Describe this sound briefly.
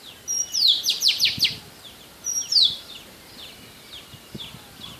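Oriental magpie-robin singing.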